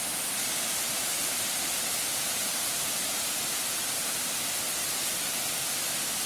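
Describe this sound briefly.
Sezibwa Falls, a waterfall with brown floodwater pouring over rocks, rushing steadily as one even wash of water noise.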